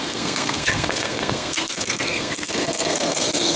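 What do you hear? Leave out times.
Scattered sharp metallic clicks and clinks of hand tools (a wrench and socket) working on the engine's mounting bolts in a garden tractor frame.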